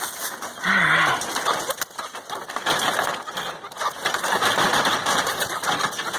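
Small game birds, chukar partridges among them, moving about in a wire-mesh pen. About half a second in there is a short call with falling pitch, followed by a steady patter of quick clicks and scratches.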